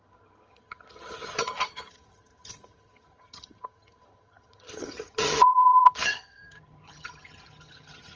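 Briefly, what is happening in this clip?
Short eating sounds.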